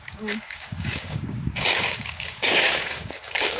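Footsteps crunching on dry fallen banana leaves: three crackling steps about a second apart in the second half.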